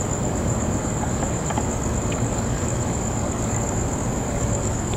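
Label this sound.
insects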